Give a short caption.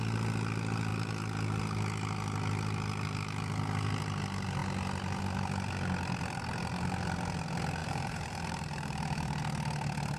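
Antique pulling tractor's engine running steadily at low speed while hitched to the weight sled.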